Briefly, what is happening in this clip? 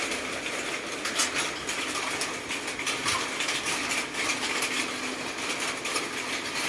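Steady rain falling on the enclosure roof: a constant hiss with a dense patter of drops.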